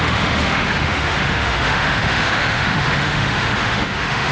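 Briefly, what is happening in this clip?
Road traffic.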